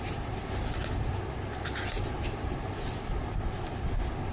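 Cardboard phone packaging being handled: a scatter of light clicks, taps and scrapes as the box sleeve and the paper card insert are slid and opened.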